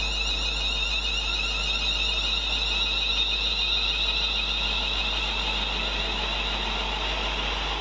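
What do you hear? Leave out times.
East Midlands Railway Class 360 electric multiple unit moving off with a steady low rumble.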